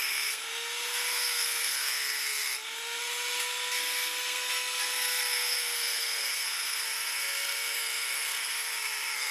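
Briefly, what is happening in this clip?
Small electric power tool working wood.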